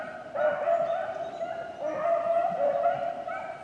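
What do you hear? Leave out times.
Several rabbit-hunting dogs baying and yelping together without letup as they run a rabbit's trail through the swamp.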